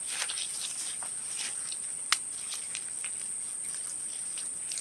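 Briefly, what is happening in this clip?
Stones being knocked together and set down on the earth while loose soil is scraped by hand, giving scattered sharp clicks and knocks.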